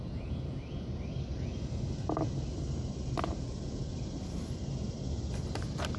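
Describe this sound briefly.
Several sharp clicks and snaps over a steady outdoor background hiss.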